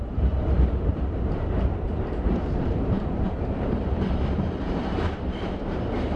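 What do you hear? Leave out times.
New York City subway train arriving at a station platform.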